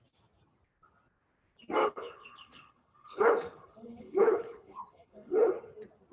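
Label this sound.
dog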